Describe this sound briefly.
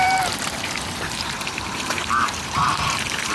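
Mixed flock of domestic ducks and geese calling in short runs of quick quacks and honks, over the splashing and slurping of bills dabbling in a shallow puddle.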